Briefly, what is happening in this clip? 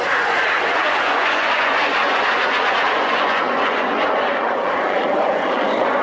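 BAC Jet Provost's Viper turbojet engine manoeuvring overhead: a loud, steady jet noise whose tone sweeps up and down as the aircraft moves.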